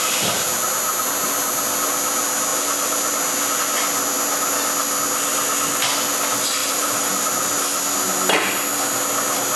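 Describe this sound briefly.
Injection molding machine cycling: a steady mechanical hiss with a constant high whine.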